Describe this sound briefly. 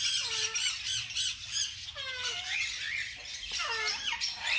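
Baby conures begging during hand-feeding: a continuous harsh rasping squawk.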